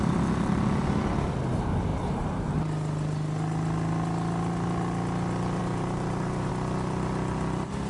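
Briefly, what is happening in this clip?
Small commuter motorcycle engine running along the road.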